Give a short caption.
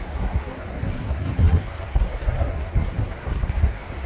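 Wind buffeting the microphone in uneven low gusts, over a steady wash of sea noise.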